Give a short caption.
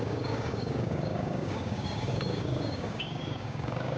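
Moong dal pakoda batter deep-frying in a kadhai of hot oil, the oil sizzling and bubbling, over a steady low rumble. A few short high-pitched beeps come and go.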